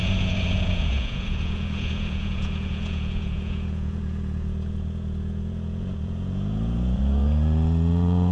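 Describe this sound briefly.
Motorcycle engine under way, heard from the rider's seat.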